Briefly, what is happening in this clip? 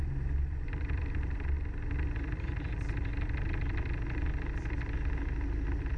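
Robinson R22 helicopter's piston engine and rotor running steadily on the ground, heard from inside the cockpit.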